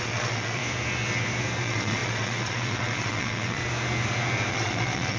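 Electric hair clipper buzzing steadily as it trims short hair.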